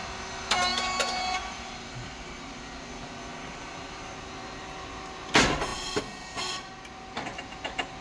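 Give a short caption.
SYP35100(S3) puffed rice cake machine running: its hydraulic motor-pump hums steadily under metallic clicks and clanks.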